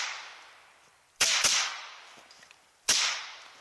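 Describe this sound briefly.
Semi-automatic Ruger .22 rimfire rifle firing rapidly.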